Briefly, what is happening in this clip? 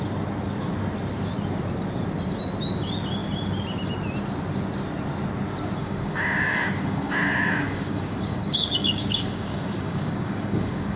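A crow cawing in groups of two or three calls, while a small songbird repeatedly sings a short run of high notes that falls in pitch. A steady low hum lies underneath.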